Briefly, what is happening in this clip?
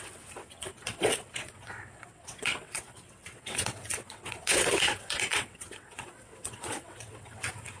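Eating by hand: fingers working khichuri and fried sides on plates, with chewing and crisp bites heard as irregular clicks and short crackles.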